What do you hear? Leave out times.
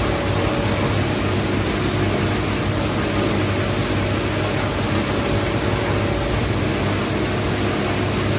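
Industrial shredder running empty with nothing in its hopper: a steady electric-motor hum with a low drone and several steady tones over an even hiss.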